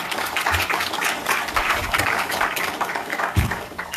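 Audience applauding, the clapping dying away near the end, with a single low thump a little after three seconds in.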